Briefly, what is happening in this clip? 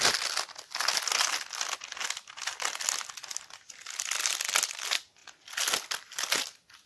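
Clear plastic protective film on a diamond painting canvas crinkling in short, irregular bursts as hands lift and smooth it over the sticky drill area.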